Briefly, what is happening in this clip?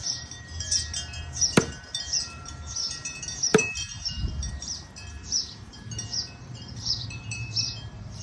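Wind chimes tinkling continuously. Five sharp knocks of half-spin thrown knives striking a wooden log target are spread through, one with a metallic ring.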